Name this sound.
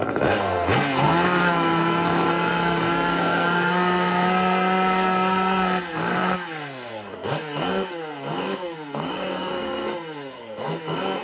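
chainsaw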